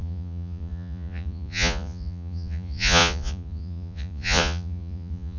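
Knife spine scraped hard down a ferro rod, three quick strikes about a second and a half apart, each a short rasping scrape, throwing sparks onto bark tinder to light a fire.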